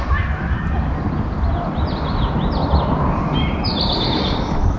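Songbirds chirping from the lakeshore woods: a run of short, arched chirps a couple of seconds in, then a quick trill near the end, over a low, uneven rumble.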